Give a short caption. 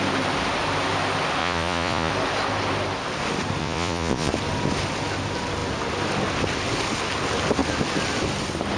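Open tour boat under way: its engine hums steadily beneath wind buffeting the microphone and water rushing past the hull.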